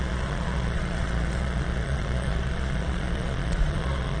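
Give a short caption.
Wind blowing across a phone microphone during a windstorm.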